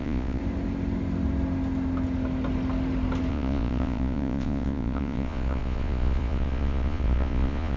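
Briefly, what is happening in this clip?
Scania N230UD Omnicity double-decker bus's five-cylinder diesel engine running under way, heard from on board, its note rising and falling with speed, with occasional rattles from the bodywork.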